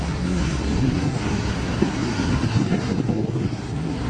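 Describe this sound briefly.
Steady low traffic rumble, with the high-pitched squealing chatter of a huge flock of small birds wheeling overhead mixed in above it.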